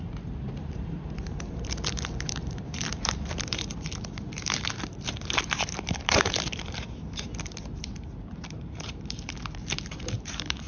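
Foil wrapper of a trading-card pack crinkling and tearing as it is opened by hand. A dense run of sharp crackles builds about one and a half seconds in, is thickest in the middle and thins out near the end.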